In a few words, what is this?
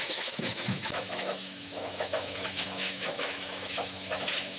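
air blow gun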